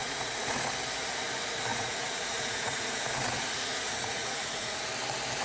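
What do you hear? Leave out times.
Shark vacuum cleaner running through its crevice tool with a steady whine, with irregular crunchy crackling as sequins and foil confetti are sucked up the nozzle.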